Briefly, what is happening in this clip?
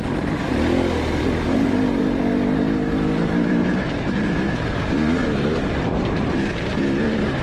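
Dirt bike engine running under way on a gravel track, its pitch rising and falling again and again with throttle and gear changes, over a steady rush of wind and tyre noise.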